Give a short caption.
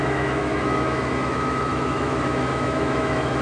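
Case 100 HP tractor's diesel engine running steadily under load while towing a John Deere 5510 with a rotavator, heard from the driver's seat.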